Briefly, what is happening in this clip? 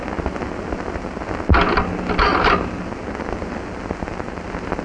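Hiss and crackle of an old film soundtrack.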